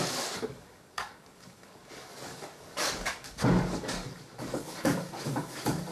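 A wallpaper paste brush swishing and slapping paste onto lining paper on a pasting table, in a run of short strokes about two a second, the loudest about three and a half seconds in. Before that there is a rustle of paper being handled and a single sharp click.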